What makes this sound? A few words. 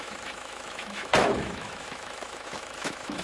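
car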